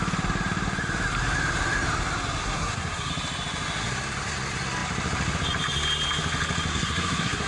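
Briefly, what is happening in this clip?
Motorcycle engines running in city traffic, their pitch rising and falling as they accelerate and ease off, over road and wind noise. Several short vehicle horn honks come from the traffic.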